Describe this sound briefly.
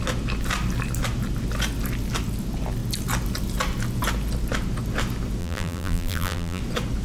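Close-up chewing and crunching of crisp raw vegetables and papaya salad.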